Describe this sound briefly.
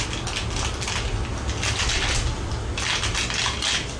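Plastic seasoning sachets from Nongshim Neoguri ramen crinkling and crackling as they are torn open and shaken out over a pot, an irregular rapid crackle.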